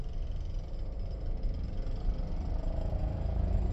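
Second-generation 2008 Toyota Vios running, with a rough, rapid rattling clatter, the noise that turns up underneath the car when it accelerates. It is put down to a soft, worn engine support (mount).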